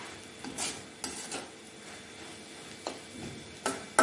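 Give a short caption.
A metal spatula stirring and tossing water spinach in a metal kadai, with irregular scrapes and clinks of metal on the pan.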